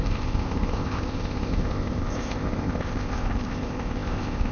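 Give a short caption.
Small engine running steadily at one speed, with scattered light clicks and knocks over it.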